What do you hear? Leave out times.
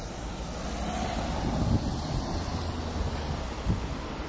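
Wind buffeting a phone's microphone: a steady low rumble, with a couple of brief thumps from the phone being handled while walking.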